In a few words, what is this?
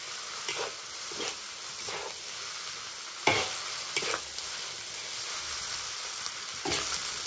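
stir-frying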